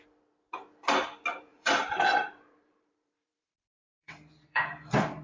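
A glass baking dish knocked and scraped as it is slid out of a microwave and set down on a stone counter, then the microwave door is pushed shut with a sharp click near the end.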